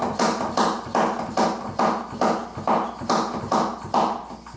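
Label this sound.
vacuum pump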